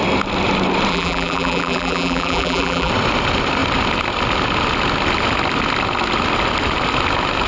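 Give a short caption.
Traxxas Summit RC truck's electric motor and drivetrain whining, rising and falling in pitch several times with the throttle, over steady tyre rumble on asphalt.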